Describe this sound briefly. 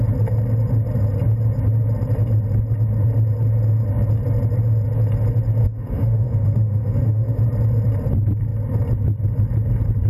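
Loud, steady low rumble of a bicycle ride, picked up by a handlebar-mounted GoPro Hero 2 camera.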